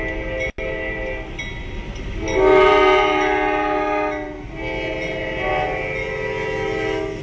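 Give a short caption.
Diesel freight locomotive's multi-chime air horn sounding a series of long blasts with a shorter one between them as the train nears a grade crossing.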